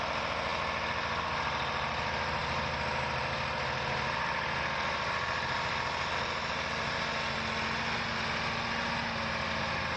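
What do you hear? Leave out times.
A 2009 Mack Granite truck's Mack MP8 12.8-litre inline-six diesel idling steadily.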